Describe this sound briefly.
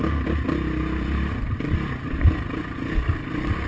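Dirt bike engine running under load on a rough trail, its revs rising and falling as the rider works the throttle, with scattered sharp knocks and clatter from the bike jolting over ruts and roots.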